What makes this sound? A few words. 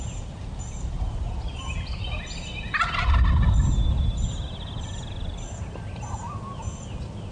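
wild turkey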